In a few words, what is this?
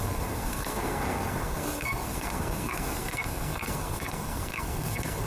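metal detector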